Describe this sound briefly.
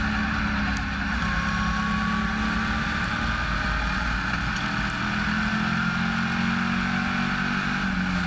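SK Lite Modified race car's V8 engine at racing speed, heard from inside the cockpit.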